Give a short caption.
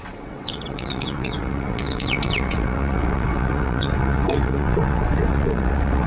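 Japanese white-eye calling.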